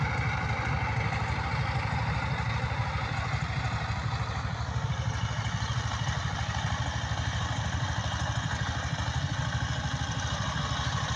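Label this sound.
power tiller engine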